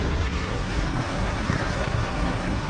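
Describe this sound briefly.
Wind buffeting a GoPro Hero11's microphone during a fast downhill ski run, a loud steady rush with a heavy low rumble.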